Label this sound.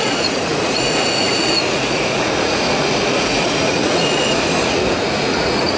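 hydraulic pump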